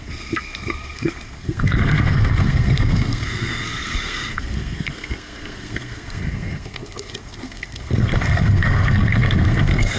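A scuba diver breathing through a regulator underwater: two long bursts of bubbling, rumbling exhalation, the first about two seconds in and the second about eight seconds in, with quieter spells and faint scattered clicks between them.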